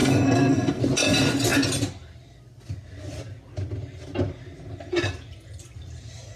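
Dishes being washed by hand in a stainless-steel sink: a loud splash and rush of water lasting about two seconds, then scattered clinks and knocks of plates and a pan.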